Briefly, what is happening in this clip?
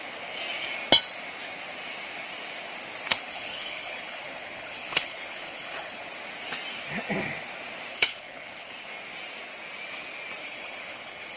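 Footfalls and a few sharp knocks or clinks while walking down a stony forest trail.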